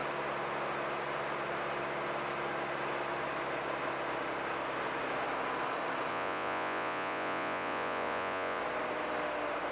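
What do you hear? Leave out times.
Diamond DA40's piston engine and propeller heard from inside the cockpit on a landing approach: a steady drone over a broad rushing noise.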